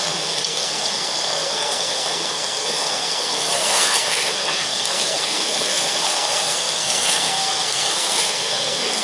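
Steady high hiss of outdoor tree-canopy ambience, with a few faint ticks and brief rustles around the middle and about two-thirds of the way through.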